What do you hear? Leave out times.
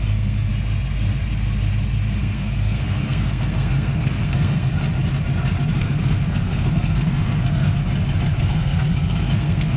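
1970 Dodge Coronet's big-block Mopar V8 idling steadily through 2-inch headers, 3-inch pipes and Flowmaster 40 series mufflers.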